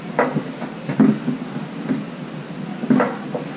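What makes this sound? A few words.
headlight unit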